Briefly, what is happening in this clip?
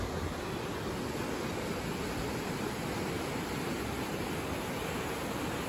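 A mountain stream rushing over boulders, a steady, even roar of whitewater.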